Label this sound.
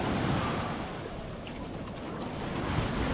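ocean waves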